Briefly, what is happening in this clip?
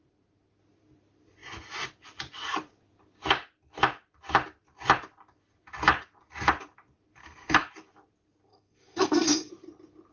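Kitchen knife chopping a carrot on a wooden cutting board: a pause.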